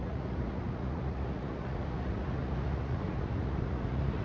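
Ocean surf washing onto a beach, with wind rumbling on the microphone: a steady rushing noise that builds slightly toward the end.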